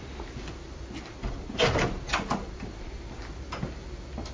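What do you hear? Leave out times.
Front door being unlocked and opened.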